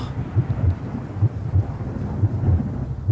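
Deep rolling rumble of thunder over a noisy hiss, fading out near the end.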